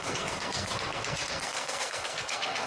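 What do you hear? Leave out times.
Marching band drumline playing a street cadence: rapid, evenly repeated strokes on Pearl marching snare drums with bass drums underneath.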